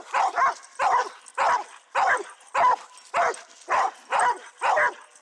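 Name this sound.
dog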